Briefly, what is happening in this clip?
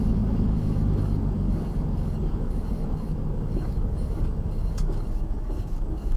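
Steady engine drone and tyre noise on a wet road, heard from inside a moving vehicle's cab.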